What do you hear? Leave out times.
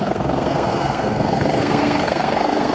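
Turbine helicopter running on the ground with its rotor turning.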